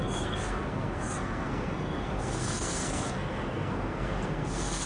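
Chalk scratching on a small handheld slate as a number is written: a few brief strokes, then two longer ones about two and a half and five seconds in.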